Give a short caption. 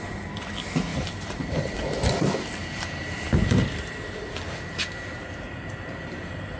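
Small metal clicks and handling noises from a rotisserie spit's fork clamp and tie wire as a whole lamb is fastened onto the spit.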